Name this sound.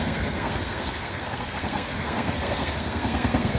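train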